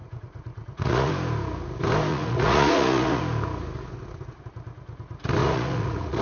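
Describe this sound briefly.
Hyosung GV650's 647 cc V-twin engine, stationary, revved in quick throttle blips, mostly in clusters of two or three. Each rev rises and falls back to idle, with the engine idling between clusters.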